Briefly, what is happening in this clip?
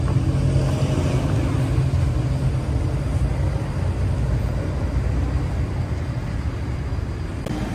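Steady low rumble of a running motor vehicle engine.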